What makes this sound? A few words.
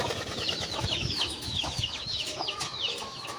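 bird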